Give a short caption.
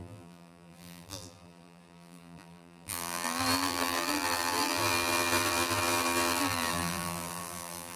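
Electric hand mixer with twin wire beaters whirring in a steel bowl of egg, sugar, oil and vanilla batter.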